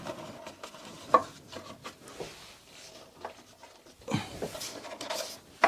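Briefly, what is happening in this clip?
Hands handling a fan set in a wooden drum housing: rubbing and fiddling with small clicks and knocks.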